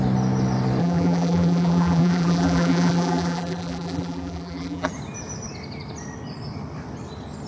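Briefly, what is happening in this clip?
Songbirds singing in a dawn chorus.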